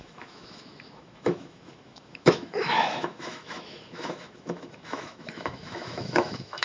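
Hand handling noises on a plastic fuel tank: a few sharp knocks and a scraping rustle as the filler cap is worked off.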